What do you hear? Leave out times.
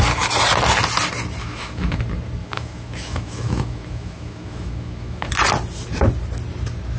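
Stiff paper pages and cardboard pop-up pieces of a pop-up book rustling and swishing as pages are turned and pull tabs worked, in scattered bursts with quiet gaps between them.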